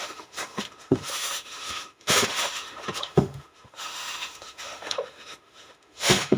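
Tissue paper crinkling and rustling in irregular bursts as it is pulled open inside a cardboard shoe box, with a few dull knocks in between.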